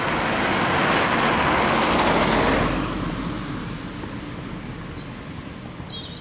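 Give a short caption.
A car passing by on the road.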